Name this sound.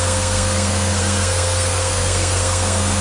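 hum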